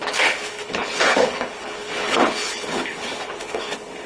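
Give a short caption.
Cardboard packaging being handled on a desk: scraping, rustling and irregular knocks as a box is opened and the white inner box and paper inserts are slid out and set down.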